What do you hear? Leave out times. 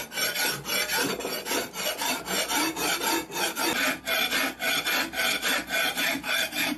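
Hand file scraping across the steel edge of a billhook blade clamped in a vise, in quick, regular strokes.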